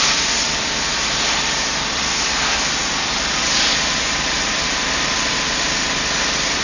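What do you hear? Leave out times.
Pressure-washing equipment running steadily: an engine's drone under an even hiss of high-pressure water spray on a stone wall.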